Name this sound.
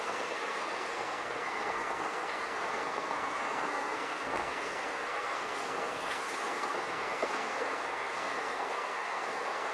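train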